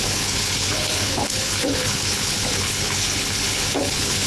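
Chopped onions sizzling in hot oil in a frying pan as they are sautéed, with a wooden spatula stirring them and a few scrapes and knocks of the spatula against the pan, the loudest about three and a half seconds in.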